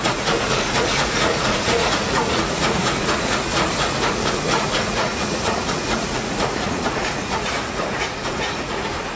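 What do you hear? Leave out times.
Steam-hauled passenger train behind NSW C38 class Pacific 3830 running past and away.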